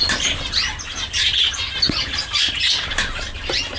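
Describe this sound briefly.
Mixed flock of aviary finches, among them zebra finches and Gouldian finches, chirping and calling continuously in many short overlapping notes, with occasional wing flutters.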